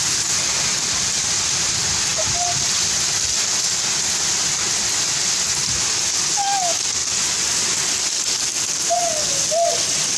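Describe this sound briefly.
Steady rain falling on a flat concrete rooftop, an even hiss of drops splashing on the wet concrete.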